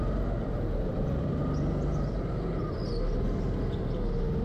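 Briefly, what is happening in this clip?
Go-kart running at speed, its pitch rising and falling again and again as it speeds up on the straights and slows for the corners.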